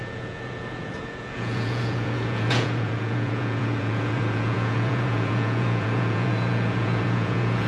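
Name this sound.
electric train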